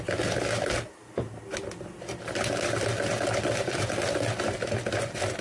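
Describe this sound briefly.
A whisk clicking and rattling rapidly against a plastic mixing bowl as semolina batter is beaten.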